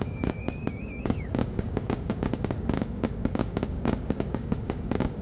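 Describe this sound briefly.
Kerala vedikkettu fireworks fired from the ground: a rapid, unbroken volley of firecracker bangs.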